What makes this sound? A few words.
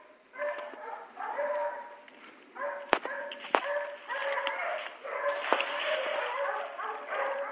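animal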